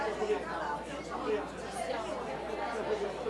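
Indistinct background chatter: people talking among themselves in a meeting room, with no single clear voice.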